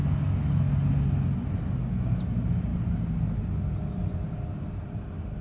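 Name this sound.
engine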